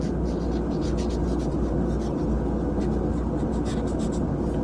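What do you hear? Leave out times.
Watercolour brush stroking across watercolour paper.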